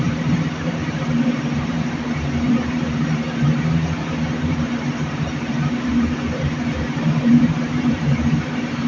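Steady room noise: a low hum under an even hiss.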